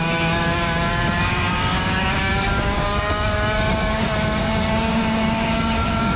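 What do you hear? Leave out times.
100cc two-stroke kart engine at racing speed, recorded on board.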